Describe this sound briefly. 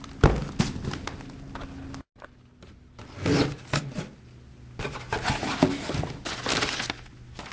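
Foam packing peanuts and crumpled kraft paper rustling and crinkling as a cardboard shipping box is unpacked by hand, in uneven bursts with quieter pauses between.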